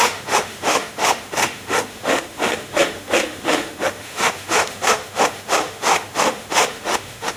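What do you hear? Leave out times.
Dog grooming brush stroked repeatedly through a fleecy pad.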